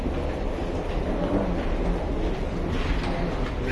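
Steady low mechanical rumble with hiss inside an airport jet bridge, with no distinct events.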